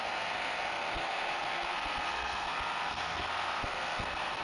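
Steady drone of a light single-engine piston airplane's engine and propeller at climb power, heard inside the cabin as an even, unbroken noise.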